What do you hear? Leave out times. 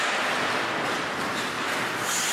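Ice hockey play: skate blades scraping and carving the ice, sticks clacking, and thuds of players and puck against the boards, a continuous rink clatter.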